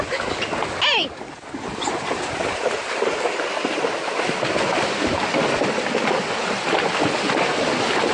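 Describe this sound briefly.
Horses and people on foot wading through a shallow, muddy river.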